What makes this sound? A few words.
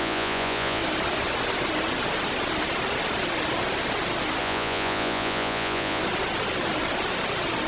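cricket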